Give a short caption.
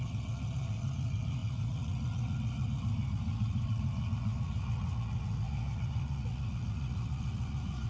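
Chevrolet pickup truck's engine idling steadily, a loud, even low rumble with no revving.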